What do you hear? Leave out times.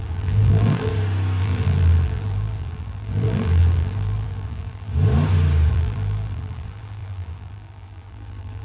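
2019 Ram 1500 Sport's 5.7-litre Hemi V8 idling.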